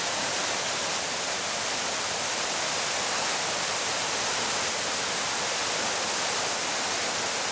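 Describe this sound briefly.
Waterfall running high in spring flood: a loud, steady rush of water pouring over rock and churning through the rapids below.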